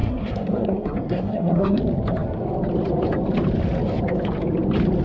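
Small fishing boat on the water: a steady low rumble with many small slaps of water against the hull.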